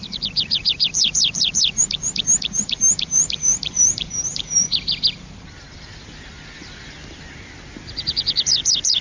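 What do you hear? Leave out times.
A songbird singing three phrases of rapid, repeated high notes.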